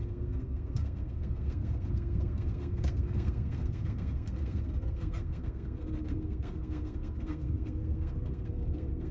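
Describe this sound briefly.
Prinoth Bison snowcat's diesel engine running steadily under load as the front blade pushes snow, heard from inside the cab: a constant low rumble with a held engine tone and small rattles.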